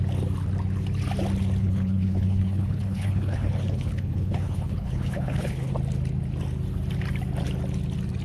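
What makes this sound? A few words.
kayak paddling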